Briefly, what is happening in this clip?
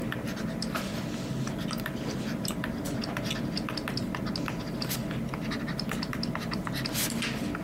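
Stylus writing on a tablet screen: a long run of small scratches and taps as the words are handwritten, over a faint steady hum.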